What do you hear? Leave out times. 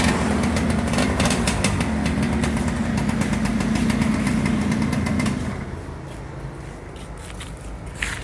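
Suzuki Satria 120 two-stroke motorcycle engine running at raised revs.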